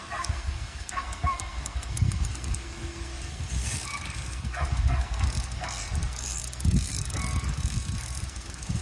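Fishing reel ratcheting and clicking as a hooked carp is played on a hard-bent rod, with low thumps and rustle from the phone being handled.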